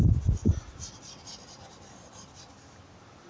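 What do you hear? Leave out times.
Graphite pencil drawing and shading on spiral notebook paper.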